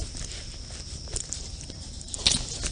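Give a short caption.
Stretchy fabric arm sleeve rustling and scuffing as it is pulled up the arm by hand. It comes in a few short scuffs.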